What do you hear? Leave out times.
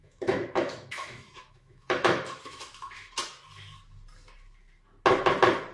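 A metal spoon scraping stirred yogurt out of a plastic yogurt cup and clinking against the cup and mixing bowl, in three short clusters of scrapes and taps with quiet gaps between.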